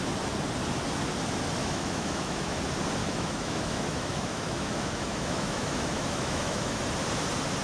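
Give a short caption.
Athabasca Falls: heavy white water pouring into a narrow rock gorge, a loud, steady rushing.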